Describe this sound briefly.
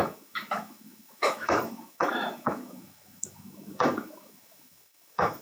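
About a dozen faint, short scratches and taps from a pastel stick making strokes on a Pastelmat board, spaced irregularly, with near silence between them.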